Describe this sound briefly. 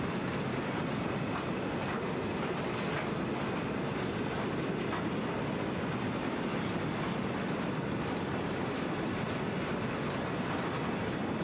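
Grain hopper wagons of a broad gauge freight train rolling past, a steady rumble of steel wheels on the rails.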